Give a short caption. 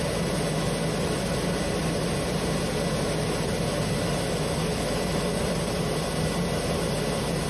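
LÖWER TopSpin denibbing and edge sanding machine switched on and running with no workpiece: a steady, even machine noise with a faint high whine, unchanging throughout.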